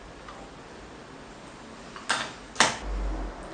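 Two sharp clicks about half a second apart, followed by a brief low rumble.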